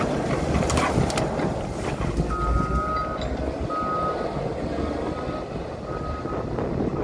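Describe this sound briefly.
CAT 140M motor grader's diesel engine running as the machine backs along a dirt road.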